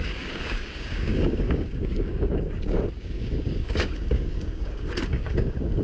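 Rumbling wind buffeting the microphone on a boat at sea, with two short sharp knocks in the second half.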